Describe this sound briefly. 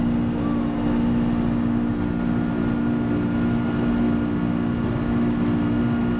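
Steady noise on a Boeing 747-400 flight deck during takeoff: a loud, even rush of airflow and engine noise under a constant low hum, with no change in pitch.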